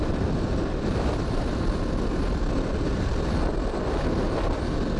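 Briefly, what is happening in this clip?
Heavy wind noise on the microphone over the steady running of a KTM Duke motorcycle's engine at highway speed.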